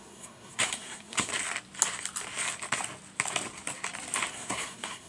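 Close-up eating noises: chewing, and a cardboard Chicken McNuggets box crinkling as it is handled. It comes as a run of irregular short crackles and rustles.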